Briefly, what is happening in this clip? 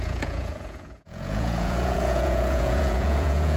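Off-road 4x4's engine running and revving, its pitch shifting up and down, with four abrupt breaks where the sound cuts off and resumes.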